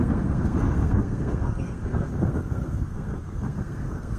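Cabin noise of a city bus on the move: a steady rumble of engine and road noise with some rattling, easing off a little toward the end.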